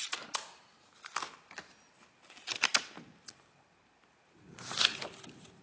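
A paper code insert and a plastic disc case being handled: about four short bursts of paper rustling with light clicks, the loudest about five seconds in. A faint steady low hum comes in near the end.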